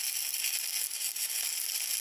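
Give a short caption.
Electric arc welding.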